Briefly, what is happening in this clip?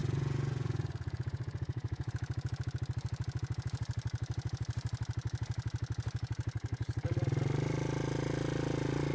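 Yamaha Moto 4 quad's single-cylinder four-stroke engine running under way.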